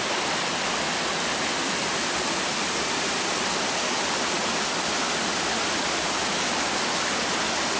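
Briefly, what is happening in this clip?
Small forest waterfall and rocky stream cascading over boulders: a steady, even rush of falling and splashing water.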